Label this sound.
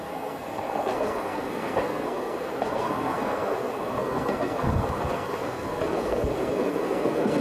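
train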